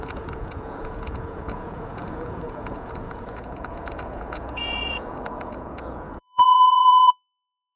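Bicycle riding noise from an action camera on the bike: wind on the microphone and tyre rumble with scattered rattling clicks, and a short high ringing tone about four and a half seconds in. The ride sound cuts off abruptly, and a loud, steady, beep-like 1 kHz bleep tone sounds for under a second.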